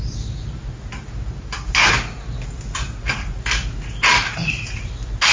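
Several sharp metallic clicks and short scrapes, the loudest near the end, as a welded-wire fence panel is fastened to a steel fence post by hand.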